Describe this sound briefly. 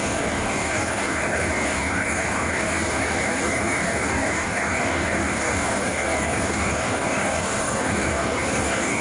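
Mercedes-Benz OM355 straight-six truck diesel idling steadily, being warmed up on a test run before it goes into the truck. With its injection pump and injectors freshly calibrated, it runs smoothly and in time.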